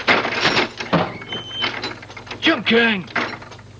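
A rapid mechanical rattle of clicks in the first second or so, followed by a short falling vocal sound near three seconds.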